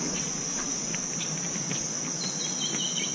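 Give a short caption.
Steady, high-pitched chorus of insects.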